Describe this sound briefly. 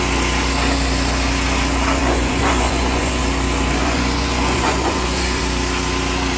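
Pressure washer running steadily: a small-engine drone under the hiss of the wand's jet of water on a semi truck's cab, mud flap and fuel tank.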